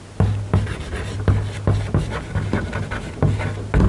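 Chalk writing on a chalkboard: a run of short taps and scratches as letters are written, starting about half a second in, over a low steady hum.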